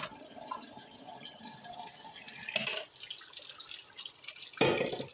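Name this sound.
water tap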